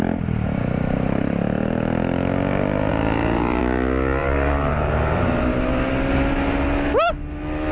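KTM Duke 250's single-cylinder engine pulling the motorcycle along, its pitch rising slowly as it gains speed. About seven seconds in there is a brief, sharp upward sweep and a short dip in loudness, then the engine note holds steady and falls off near the end.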